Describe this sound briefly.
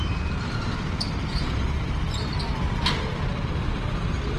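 Street ambience dominated by a steady low engine rumble from motor traffic.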